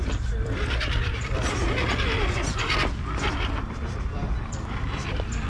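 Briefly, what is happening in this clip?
Indistinct voices of people talking in the background over a steady low rumble of wind on the microphone. Scattered light clicks and knocks run through it.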